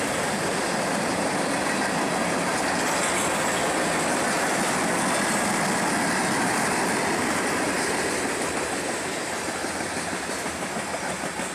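CSX freight train's railcars rolling past with steady wheel and rail noise. Past the middle the sound fades away as the end of the train passes, with a rhythmic clickety-clack of wheels over the rail joints as it recedes.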